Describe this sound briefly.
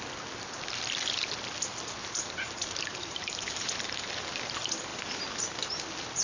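Small songbirds bathing in a stone birdbath: light splashing and dripping water with frequent high, thin chips and twitters.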